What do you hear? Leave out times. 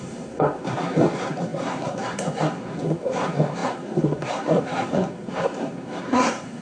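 Kitchen knife mincing gherkins on a wooden chopping board: quick, irregular taps of the blade on the wood, mixed with the blade rubbing and scraping across the board.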